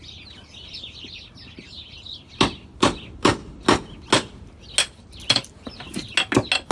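Heavy hammer striking the back of a hatchet, metal on metal, driving the blade down through a wooden spoon blank to split it along the handle. About six hard blows come a bit over two a second starting about two and a half seconds in, then quicker, lighter taps near the end.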